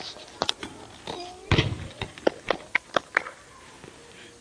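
A basketball hitting the hoop and then bouncing on an asphalt court: a string of sharp knocks, the heaviest just under two seconds in, followed by a run of quicker bounces that come closer together as the ball settles.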